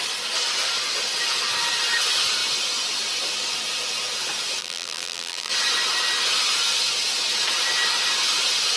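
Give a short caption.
Vertical sawmill band saw cutting rubberwood: a steady hissing rasp of the blade through the log, swelling at times, with two sharp clicks late on.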